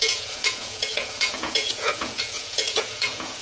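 Onions, green chillies and whole spices sizzling in hot oil and ghee in an aluminium pressure cooker, stirred with a spatula that scrapes and knocks against the pot about three times a second.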